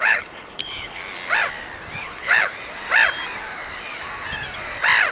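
Eurasian oystercatchers calling: five loud, sharp piping calls at irregular intervals, over fainter whistling and twittering calls of other waterbirds.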